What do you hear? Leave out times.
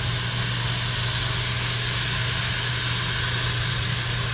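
Steady jet aircraft engine noise across an airport apron.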